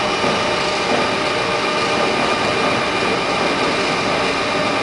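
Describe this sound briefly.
Overhead crane hoists running steadily as they roll a yacht hull over in its slings, a loud mechanical drone with several steady tones.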